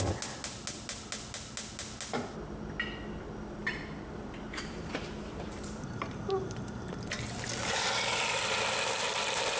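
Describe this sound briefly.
Chef's knife chopping vegetables on a cutting board.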